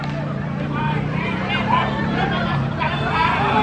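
Crowd of spectators chattering and calling out, many voices overlapping. A steady low hum runs underneath for the first couple of seconds.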